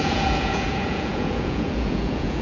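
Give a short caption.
Rodalies commuter electric train moving slowly along an underground station platform, with a steady low rumble.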